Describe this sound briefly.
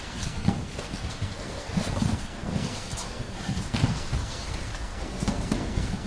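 Grapplers rolling on training mats: scattered thuds and knocks of bodies hitting the mat, with shuffling and indistinct voices in the background.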